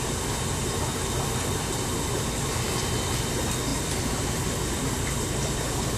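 Steady aquarium filter noise: a constant rush of water over a low pump hum.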